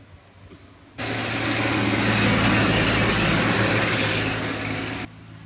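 A motor vehicle passing close by: a loud rush of engine and road noise over a low hum. It starts suddenly about a second in, swells and eases off, and cuts off abruptly about four seconds later.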